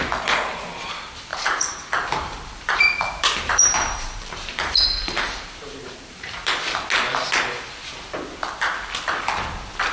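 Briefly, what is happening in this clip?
Table tennis rallies: the ball clicking back and forth off the rackets and the Donic table in quick, irregular runs of sharp pings, with short pauses between points.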